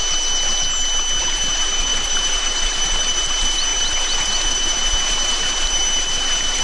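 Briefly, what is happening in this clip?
Two steady high sine tones held unchanged over the constant rush of a flowing forest stream, with faint bird chirps now and then. This is a 'healing frequency' tone layered on a nature recording.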